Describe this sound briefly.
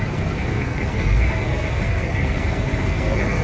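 Off-road vehicle engine idling steadily.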